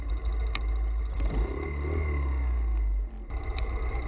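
Single-cylinder 125cc pit bike engine running hard through a corner, its note dropping in the second half, under heavy wind rumble on the onboard camera microphone. The sound breaks off abruptly a little over three seconds in.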